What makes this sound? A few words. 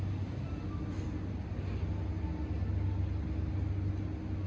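engine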